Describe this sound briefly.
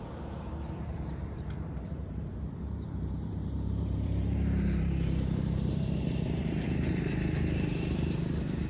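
Road traffic passing close by: vehicle engines and tyres swell and fade.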